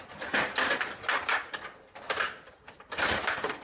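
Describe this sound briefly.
Stiga Play Off table hockey in fast play: a rapid, irregular clatter of plastic clicks and knocks as the rod-driven players strike the puck and the rods rattle in their slots.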